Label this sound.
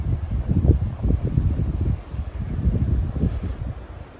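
wind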